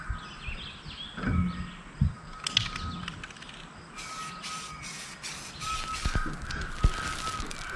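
Aerosol spray-paint can hissing in a quick run of short bursts, about two a second, as paint is sprayed through a grid stencil, starting about three and a half seconds in after one brief burst a little earlier.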